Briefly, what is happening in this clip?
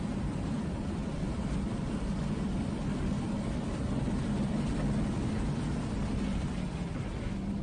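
Hyundai Elantra N's turbocharged 2.0-litre four-cylinder engine, heard from inside the cabin while the car is driven hard on a track lap.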